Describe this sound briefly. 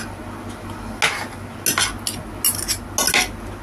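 Metal spoon and fork clinking against a plate as food is mixed and scooped: about eight short, sharp clinks at irregular intervals.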